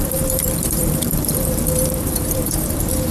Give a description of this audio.
Doing a barbecue in the garden. The charcoal becomes red.